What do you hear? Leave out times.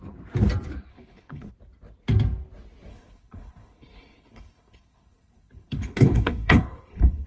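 Handling knocks and clatter as the camera and a bicycle wheel are moved about on a wooden workbench.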